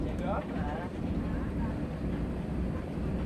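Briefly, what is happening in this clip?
Steady engine and road rumble heard inside the cabin of a moving coach bus, with people's voices over it.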